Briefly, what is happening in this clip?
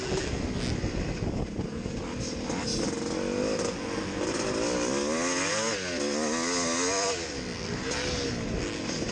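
Yamaha YZ465G two-stroke single-cylinder motocross engine under race load, revving up hard and dropping off again and again as the rider accelerates along the straights, shifts and backs off for corners.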